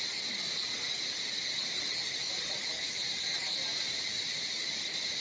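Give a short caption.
Steady, high-pitched drone of an insect chorus, unbroken.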